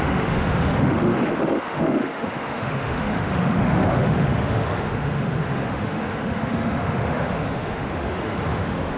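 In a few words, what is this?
jet engine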